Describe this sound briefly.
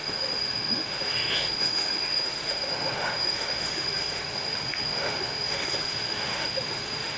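A small stream trickling.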